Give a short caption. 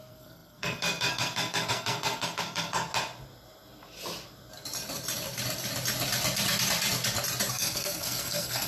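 Wire whisk beating runny cake batter by hand in a glass bowl, the wires clicking rapidly against the glass.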